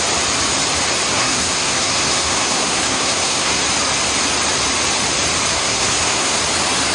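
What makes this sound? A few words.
rushing noise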